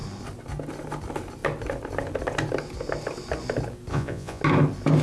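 Light clicks and knocks of hard plastic chainsaw housing parts being fitted and handled on a workbench, with a few louder knocks near the end.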